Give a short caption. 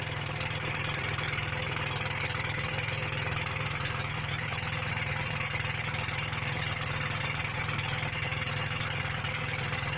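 Pump boat engine running loud and steady, with no change in speed.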